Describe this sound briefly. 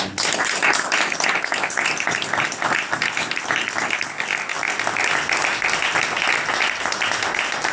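A small group of people applauding.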